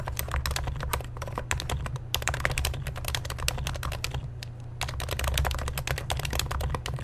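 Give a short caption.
Continuous typing on a Norbauer Norbatouch, a Topre electro-capacitive keyboard with lubed switches, silencing rings and MT3-profile keycaps, giving quick muted keystrokes with a few brief pauses. The builder still hears a high-pitched note on the upstroke and suspects overlube or the 45 g domes.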